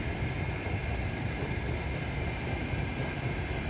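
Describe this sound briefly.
Freight train's covered hopper wagons rolling past on the rails: a steady rolling rumble with a faint thin high whine over it, easing slightly as the last wagons go by.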